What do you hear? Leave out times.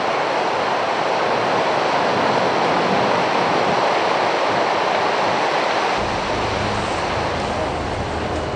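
Sea surf washing onto a beach.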